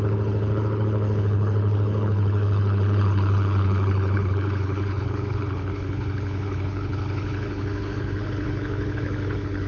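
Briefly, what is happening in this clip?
Koenigsegg Agera RS's twin-turbo V8 being started: after a steady low hum.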